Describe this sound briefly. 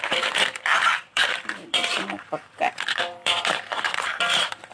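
A metal spatula scraping and clanking against a metal pot in irregular strokes as crabs are stirred in thick coconut-milk gravy.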